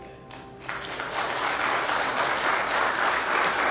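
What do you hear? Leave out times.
A grand piano's last chord dies away.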